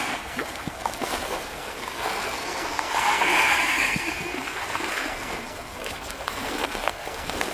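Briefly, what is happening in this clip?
Small sea waves washing in over rocks and pebbles at the shoreline, over a steady wash of water.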